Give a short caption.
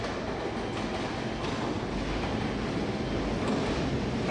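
Sotetsu new 7000 series electric train pulling into the station and slowing to a stop. Its wheels clatter over the points and rail joints, with some wheel squeal, in a steady rumble that lasts the whole time.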